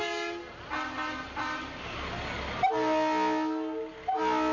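Tow truck horns honking: a few short blasts, then two longer, louder blasts starting about three seconds in and just after four seconds.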